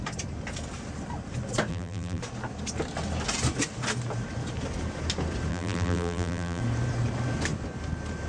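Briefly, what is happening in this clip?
Boat engine running steadily, a low hum, with wind noise on the microphone and scattered sharp clicks throughout.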